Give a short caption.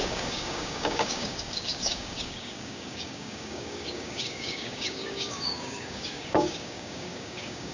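Scattered knocks and clicks of logs, pole and wire being handled.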